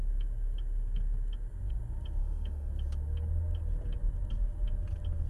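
Inside a car: a turn-signal indicator ticking steadily, about two and a half ticks a second, over a low engine hum that grows louder about one and a half seconds in.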